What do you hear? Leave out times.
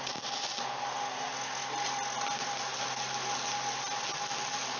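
Stick arc welder laying a bead on steel: a steady crackling hiss with a buzzing hum.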